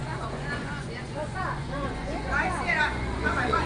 Lane, Zhōngzhèng Rd, New Taipei City - Traditional markets